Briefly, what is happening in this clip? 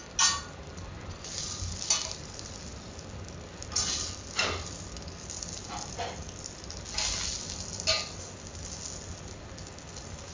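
Chateaubriand of Sendai-beef wagyu sizzling on a teppanyaki iron griddle.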